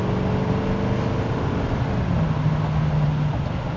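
2017 L5P Duramax 6.6-litre turbo-diesel V8 pulling under throttle, heard from inside the pickup's cab as a steady low drone over road noise, building boost. The drone breaks briefly about halfway through.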